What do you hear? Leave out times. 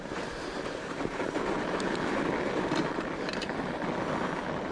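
Mountain bike rolling over a rough trail: a steady rushing noise with scattered sharp clicks and rattles.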